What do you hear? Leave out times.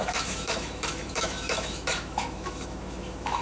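Light metallic clicks and scrapes of a 1 lb propane canister being threaded into the gas regulator of a portable propane water heater.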